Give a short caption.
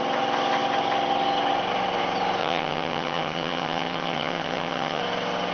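Dodge Ram 1500 pickup's V8 engine running hard under load as it drags a truck-pull sled through dirt.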